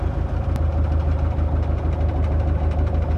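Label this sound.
tractor engine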